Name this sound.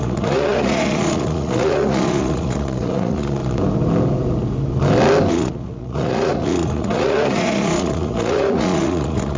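car engine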